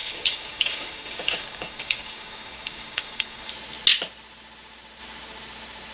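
Scattered light clicks and taps from small objects being handled, then one sharp click about three and a half seconds in, over a steady background hiss and faint hum.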